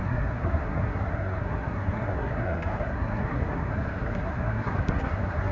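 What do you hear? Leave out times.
A steady low rushing noise, with a hooked trout splashing at the water's surface as it is reeled in.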